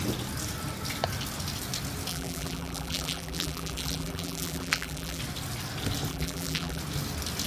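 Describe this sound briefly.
Steady rain falling on a puddle, a constant patter of many individual drops.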